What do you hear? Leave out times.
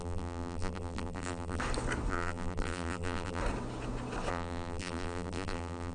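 Scraping, rubbing and scattered clicks from handling at close range over a steady low hum.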